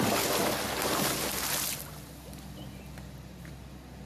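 Splashing as a swimmer dives under the surface of a swimming pool, loudest in the first two seconds. It then fades to a low steady hum.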